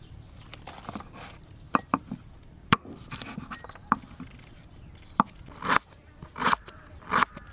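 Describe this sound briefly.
A few sharp taps.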